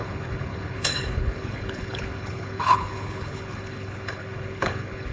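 Eating at the table: three sharp clicks and clinks of a metal spoon on a wok and plate, about two seconds apart, the first ringing briefly, with small mouth sounds of eating. A steady low hum runs under them.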